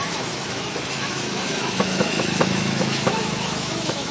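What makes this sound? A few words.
engine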